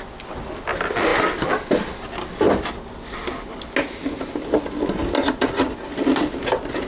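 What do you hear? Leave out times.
Scattered clicks and knocks with a little rustling as hands handle a car's plastic tail light unit and its cabling.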